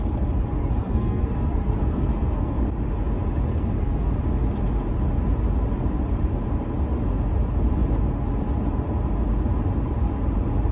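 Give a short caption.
Steady driving noise inside a Ford Crown Victoria cruising on a wet two-lane road: a low drone from the engine and the tyres on wet pavement, with a faint steady whine above it.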